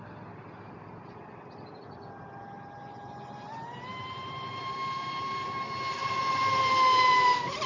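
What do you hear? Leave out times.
Electric motor of a Pro Boat Sonicwake V2 RC boat, fitted with an OSE 4514 propeller, whining at speed. The high whine rises and steps up in pitch, holds steady as it grows louder.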